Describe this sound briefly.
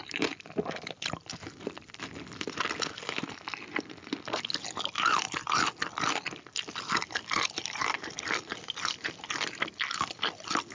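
Close-miked eating of a sauce-glazed Korean fried chicken drumstick (Cheogajip Supreme yangnyeom).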